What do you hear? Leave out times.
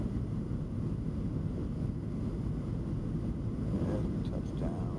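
Cabin noise of a Boeing 737 on final approach, heard from a window seat beside the wing: a steady low roar of engines and airflow with the flaps extended.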